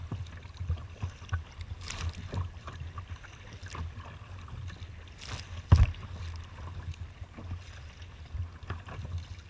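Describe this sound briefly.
Choppy water splashing and slapping against a kayak's hull in irregular bursts, over a steady low wind rumble on the microphone.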